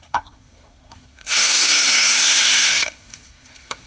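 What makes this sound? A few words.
cordless drill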